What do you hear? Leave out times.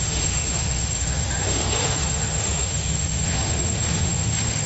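A steady, high-pitched drone of insects, over a low background rumble, with a few faint clicks and rustles scattered through.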